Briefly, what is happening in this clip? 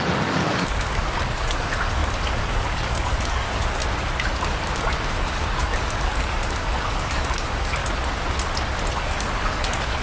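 Steady rain, with many single drops heard as small ticks.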